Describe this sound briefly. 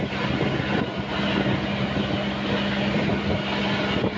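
An engine running steadily at a constant speed, a continuous low hum with a rough, rattling noise over it.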